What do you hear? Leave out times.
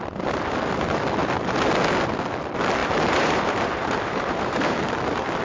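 Wind rushing and buffeting over a microphone held out of the open window of a moving train carriage, with the train's running noise mixed in underneath.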